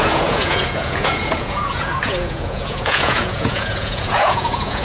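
Elephants feeding on corn cobs and leafy stalks: scattered crunches and rustles, with one louder short sound near the end.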